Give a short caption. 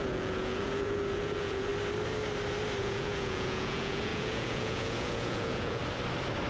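305 sprint car's V8 engine under racing load, heard from a camera mounted on the car: the engine note rises and falls several times as the car drives the straights and lifts for the turns, over a constant rumble of wind and track noise.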